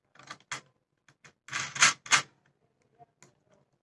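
Irregular small clicks and taps of a screw and plastic-and-metal telescope parts being handled as the screw is fitted into a bracket, with a louder run of clicks about two seconds in.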